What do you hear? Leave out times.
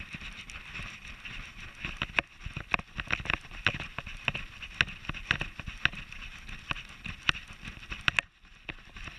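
Harness-mounted camera on a trotting border collie's back, knocking and rattling with every stride over a low wind rumble on the microphone.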